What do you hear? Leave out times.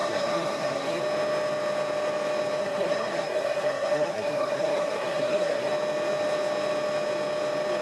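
Helicopter in flight heard from inside the cabin: a steady whine over dense, even engine and rotor noise that holds at one level throughout.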